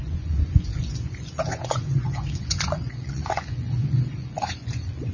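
Low wind rumble on the microphone over open water, with a scattered run of faint short sounds starting about one and a half seconds in.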